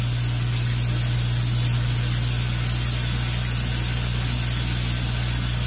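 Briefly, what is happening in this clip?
A steady hiss with a low hum beneath it, starting abruptly and holding an even level throughout.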